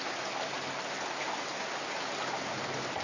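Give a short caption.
Steady rain falling, an even hiss of many small drops pattering.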